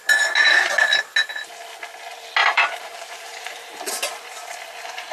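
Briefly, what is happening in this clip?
A metal ladle scraping and clinking around inside a metal cooking pot, with ringing metallic knocks.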